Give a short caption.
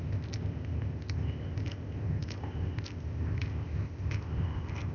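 A person chewing a soft raspberry-jam-topped cookie, with small wet mouth clicks, over a steady low hum.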